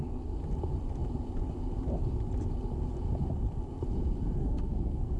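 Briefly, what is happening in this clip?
Wind buffeting the camera's microphone: a steady low rumble.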